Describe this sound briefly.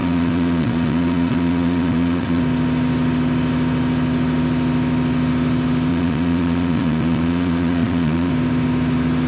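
Diesel engine of a bulldozer pulling a tile plow, running steadily under load and heard from inside the cab.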